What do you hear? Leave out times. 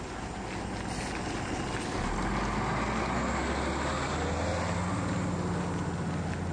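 City bus running, heard from inside the cabin.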